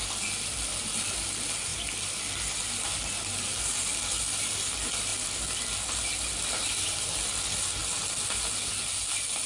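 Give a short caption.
Steady high hiss of food sizzling over a charcoal grill.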